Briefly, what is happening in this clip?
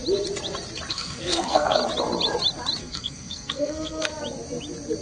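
Day-old kampung chicks peeping under a brooding hen.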